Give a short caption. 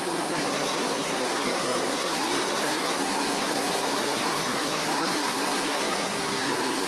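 Ocean surf breaking and washing up a beach, a steady rush of waves.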